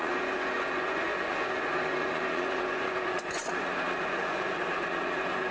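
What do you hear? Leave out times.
Electric potter's wheel motor running with a steady hum made of several constant tones.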